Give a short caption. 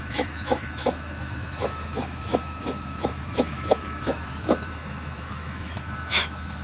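Cleaver chopping on a thick wooden chopping board.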